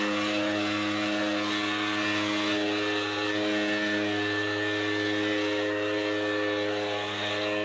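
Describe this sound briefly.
Gas backpack leaf blower running steadily at high throttle, blowing dry leaves, with a constant engine drone that grows slightly fainter as the blower moves away.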